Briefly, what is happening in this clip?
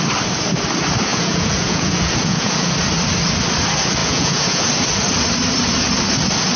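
Steady, even outdoor rushing noise with a few faint clicks.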